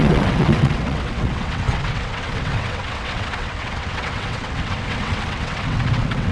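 Steady rain-like hiss over a low rumble, a little louder near the start and again near the end.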